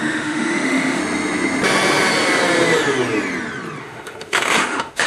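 Electric stand mixer running with a steady whine as its beater kneads semolina and ghee maamoul dough, then switched off about two and a half seconds in, the pitch falling as the motor winds down. A few sharp clicks and knocks follow near the end.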